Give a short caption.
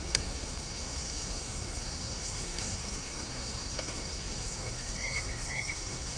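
A steady, high-pitched chorus of insects in the riverside vegetation over a low background rumble.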